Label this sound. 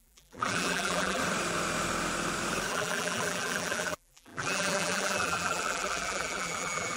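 food processor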